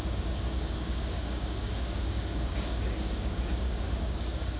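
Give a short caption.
Steady low rumble of a Metrolink commuter train heard from inside a passenger car while it runs along the line.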